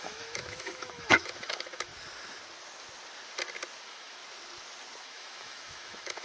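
Footsteps and loose stones clicking and knocking on stone rubble, with one sharp knock about a second in and a few more small clusters of clicks later, over a steady faint hiss.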